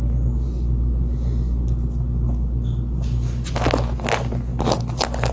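In-ear monitor earpieces and their braided cable handled by hand: a quick cluster of five or six small clicks and rustles starting a little over halfway through, as the cable's connector is worked onto an earpiece, over a steady low hum.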